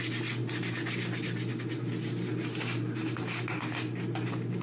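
Hand sanding: a tiny wooden part rubbed by hand against a folded sheet of sandpaper to smooth uneven wood, giving faint, irregular scratching strokes with a few sharper ticks partway through.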